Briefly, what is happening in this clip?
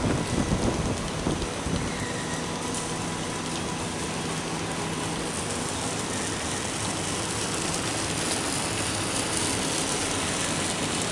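Core-filled snack production line machinery running: a loud, steady mechanical din of hiss and hum.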